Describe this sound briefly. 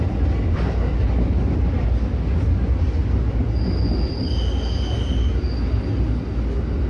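E231-series electric train running on the rails, heard from just behind the cab: a steady low rumble of wheels and running gear.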